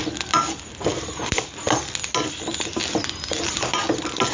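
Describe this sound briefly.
Wooden spatula scraping and knocking against a metal wok as green chillies, shallots and garlic are stirred while dry-roasting, with a faint sizzle.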